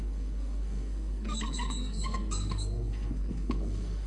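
Marker squeaking on a whiteboard in a run of short, high chirps as a word is written, lasting about a second in the middle, over a steady low hum.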